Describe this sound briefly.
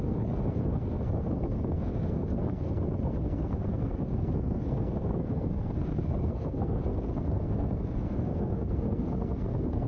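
Steady road and wind noise from a car driving, with a faint steady high whine running through it.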